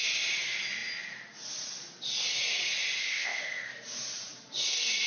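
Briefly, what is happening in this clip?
Loud, rhythmic breathing of a person exercising.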